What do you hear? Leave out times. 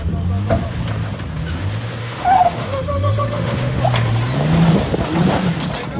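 Jeep Wrangler engine revving up and down under load as it crawls up a steep sandstone ledge, its pitch rising and falling.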